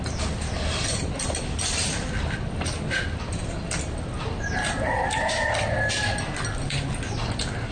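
A rooster crows once about five seconds in, one held call of about a second and a half. Scattered light clicks and taps sound around it.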